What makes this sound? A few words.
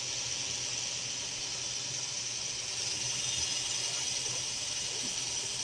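hiss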